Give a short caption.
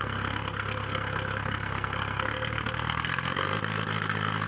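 1997 Volkswagen Passat 1.9 TDI four-cylinder turbodiesel idling roughly, heard at the tailpipe.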